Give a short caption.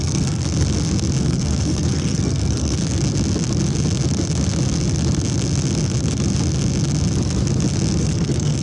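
Cabin noise inside a Boeing 747 on its takeoff roll: the four jet engines running in a steady deep rumble with a steady high whine over it. A few small knocks sound now and then.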